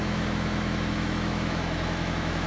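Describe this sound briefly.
1986 John Deere 455E crawler loader's diesel engine running.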